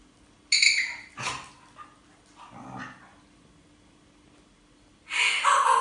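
Bali dog giving play vocalizations: a short high yip about half a second in, followed by a knock, then a longer, louder whine that slides down in pitch near the end.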